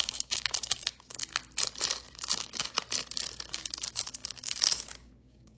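Foil booster-pack wrapper crinkling and crackling as it is torn open and handled: a dense run of rapid, irregular crackles that stops about five seconds in.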